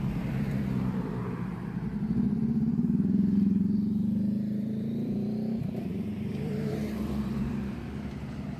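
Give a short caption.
Street traffic.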